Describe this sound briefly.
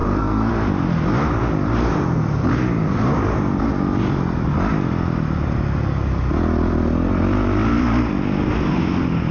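Honda CRF450R's single-cylinder four-stroke motocross engine, ridden hard. It revs up and falls back over and over as the rider accelerates and backs off around the track.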